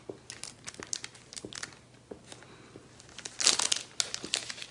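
A person biting and chewing a soft chocolate chip cookie: a run of small sharp clicks and crackles, sparse at first and thicker about three and a half seconds in.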